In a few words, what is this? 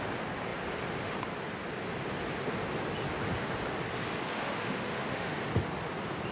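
water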